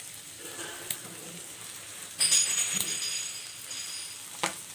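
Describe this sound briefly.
Marinated liver pieces frying in hot oil in an iron kadai: a steady sizzle with scattered clicks and pops.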